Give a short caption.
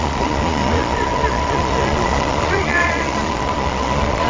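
Hamburg S-Bahn class 472 electric train running at speed, heard from inside the carriage: a steady rolling rumble under a thin whine that rises slowly in pitch.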